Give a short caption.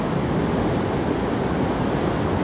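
Flowing river water rushing steadily, a constant even hiss with no breaks or changes.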